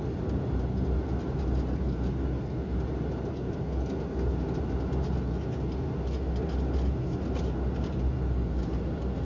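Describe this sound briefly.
Steady cabin noise of an airliner taxiing after landing: an even engine hum over a strong low drone, with a few faint clicks.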